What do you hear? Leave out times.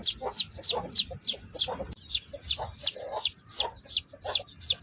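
A newly hatched chick peeping loudly and continuously.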